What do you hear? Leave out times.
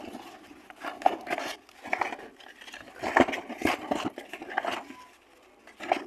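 Paper-wrapped packets of slate pencils being handled in a cardboard box: the wrappers rustle and crinkle in irregular bursts.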